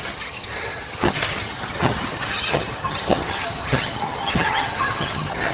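Footsteps on jungle undergrowth, a handful of irregular steps with leaf rustling, over a steady high-pitched hum of insects.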